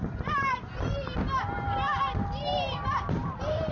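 Children's high-pitched excited shouts and squeals from a crowd watching fireworks, one voice held in a long cry through the middle, with the sharp bangs of firework shells bursting.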